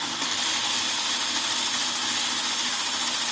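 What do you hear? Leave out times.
Electric mixer grinder with a stainless-steel jar, running loud and steady at full speed as it grinds raw mango pulp with water to a thin chutney-like liquid.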